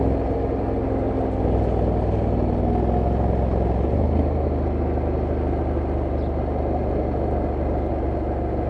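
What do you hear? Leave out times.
Honda X-ADV 750's parallel-twin engine running under way.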